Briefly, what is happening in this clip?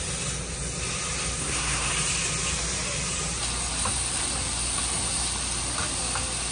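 Chicken and beef sizzling on a hot grill plate over a portable gas stove.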